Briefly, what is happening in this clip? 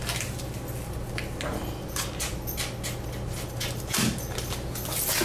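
Scattered small clicks and knocks of drone parts, a pen-like tool and a battery lead being handled on a silicone work mat.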